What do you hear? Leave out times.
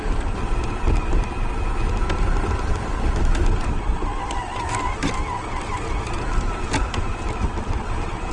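Onboard sound of a Traxxas X-Maxx electric RC monster truck: its brushless motor whines, the pitch rising and falling with the throttle, over a heavy rumble of tyres and chassis on gravel, later on grass.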